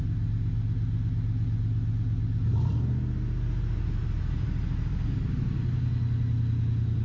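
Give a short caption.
Factory Five MK III Cobra replica's V8 engine idling steadily and fast just after a cold start, with the tachometer near 1,500 rpm.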